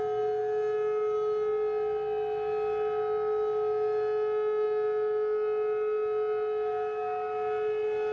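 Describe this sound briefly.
Federal Signal Thunderbolt 1000A blower-driven outdoor warning siren sounding its steady alert tone, holding one pitch at full speed.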